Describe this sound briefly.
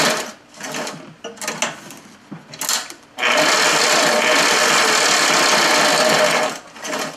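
A Sailrite Ultrafeed LS-1 sewing machine stitches through one-inch webbing in two runs.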